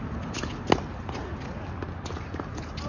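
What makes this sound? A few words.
tennis ball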